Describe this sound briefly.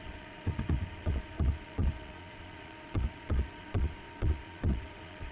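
Computer keyboard being typed on in uneven runs of dull knocking keystrokes, about fifteen in all, over a steady electrical hum.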